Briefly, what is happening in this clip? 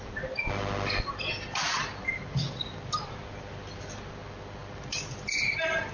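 Voices and short shouts in a large indoor sports hall, with a few sharp clicks.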